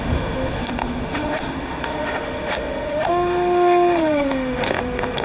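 Radio-controlled aerobatic model airplane's engine and propeller running with a steady note that rises in pitch about three seconds in as the throttle opens, then falls back a second or so later. Two sharp clicks, one about one and a half seconds in and one as the pitch rises.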